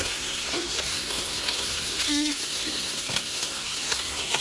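Rubber tracks of an Action Trackchair electric tracked wheelchair rolling over dry leaves, twigs and brush, giving a steady crackling and crunching.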